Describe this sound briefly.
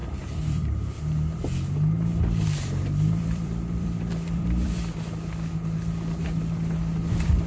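Jeep engine running at low revs, heard from inside the cab while crawling over a rocky trail, its low drone rising and falling with the throttle. Scattered knocks and clunks from the tyres and suspension on the rocks.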